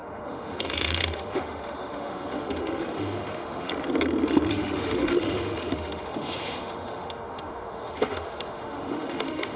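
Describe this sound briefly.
Bicycle being ridden over a muddy track: a steady rolling rumble from the tyres and bike.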